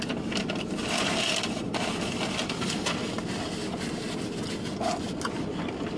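Fast-food packaging, a paper napkin and a drink cup being handled while eating: short rustles and clicks, loudest about half a second and a second in. Under them runs the steady low hum of the car's air conditioning.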